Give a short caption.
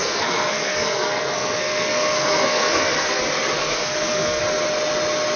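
Shark Navigator vacuum cleaner running steadily through its hose and dusting brush, a constant motor whine over rushing air.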